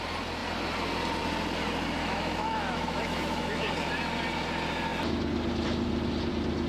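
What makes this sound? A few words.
tractor engine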